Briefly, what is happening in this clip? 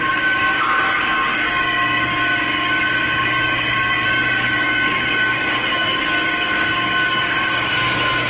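Aicrane AQ-NLH 10-ton overhead crane running on its test run.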